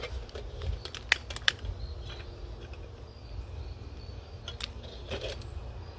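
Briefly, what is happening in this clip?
Clicks and light metal handling as a red hurricane oil lantern is lit with a long-nosed lighter and its wick adjusted.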